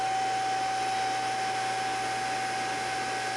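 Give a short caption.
Powered pump of a JD2 Model 32 tube bender running steadily with an even whine, driving the bend of a steel tube.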